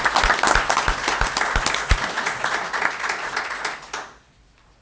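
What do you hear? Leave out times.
A small group applauding in a meeting room, with a few loud claps close to the microphone.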